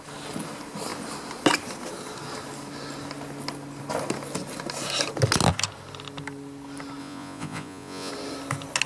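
Footsteps and light clicks and crunches over debris on a carpeted floor, with one sharp, loud knock about halfway through, over a faint steady low hum.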